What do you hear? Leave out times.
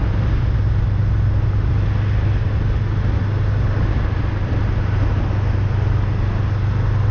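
Honda Rebel 500's parallel-twin engine running steadily while riding, with wind noise on the microphone.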